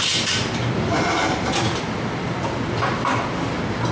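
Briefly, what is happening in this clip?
Stainless steel exhaust pipes and muffler clinking and knocking against each other as they are fitted by hand onto the header, in irregular clusters of sharp metallic clinks.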